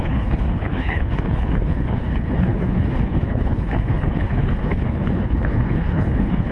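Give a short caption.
Steady wind buffeting the microphone of a camera carried on a moving bicycle, mixed with the low rumble of riding over a gravel track.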